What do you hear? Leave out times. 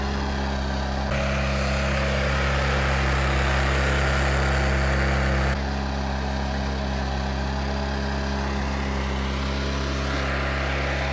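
Small walk-behind trencher's engine running steadily while the machine digs a narrow trench in field soil.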